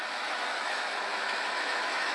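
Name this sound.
freight train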